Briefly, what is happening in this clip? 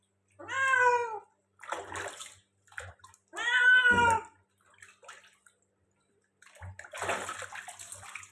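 A white cat meowing loudly in protest at being bathed, four separate drawn-out meows that fall in pitch. Between them come stretches of splashing water and the rubbing of wet fur in the sink.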